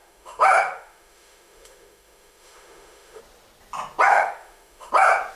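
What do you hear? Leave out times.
Small white dog barking.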